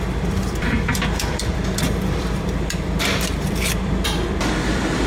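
Metal tongs clicking and clattering against a plastic tray and a paper plate as a cinnamon roll is lifted out of a display case, a run of sharp clicks in the middle, over a steady low hum.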